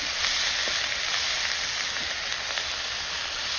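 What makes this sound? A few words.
frying pan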